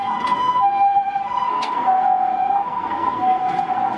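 Two-tone hi-lo emergency siren of the kind Japanese ambulances use, switching back and forth between a higher and a lower tone about every half second. Both tones drop slightly in pitch about two seconds in. A couple of sharp clacks sound over it.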